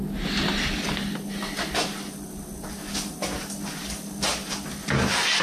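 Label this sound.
circular saw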